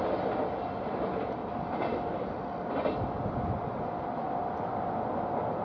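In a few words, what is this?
freight train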